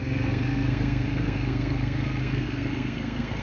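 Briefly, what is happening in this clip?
ATV quad bike engine running under throttle as it is ridden across sand, heard close from the rider's seat.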